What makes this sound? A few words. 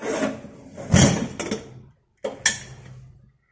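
pressure cooker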